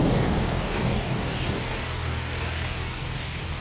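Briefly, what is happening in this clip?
Thunderstorm: steady rain hissing.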